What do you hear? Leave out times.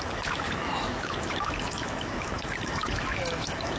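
Water splashing and dripping in shallow water as a large mirror carp is dipped in and lifted out, with many short, sharp splashes scattered irregularly.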